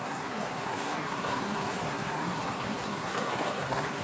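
A pot of chicken curry simmering on the stove: a steady watery hiss with faint scattered crackles, getting a little louder about a second in. A steady low hum runs underneath.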